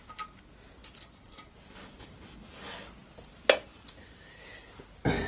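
Light metal clicks of valve parts being handled on an engine cylinder head while a valve is being removed, with one sharp click about three and a half seconds in and a duller, louder knock about a second later.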